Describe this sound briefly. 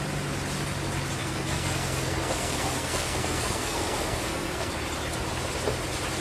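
Vehicle engine running steadily at low speed while the tyres hiss and splash through puddles and standing water on the road, with a few light knocks from the rough surface.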